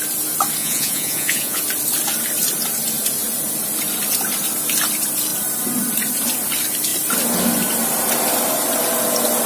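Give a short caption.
Soapy water sloshing in a small plastic bowl and dripping and splashing as a hand scoops it onto a plastic blower fan, with scattered small drips and splashes over a faint hiss.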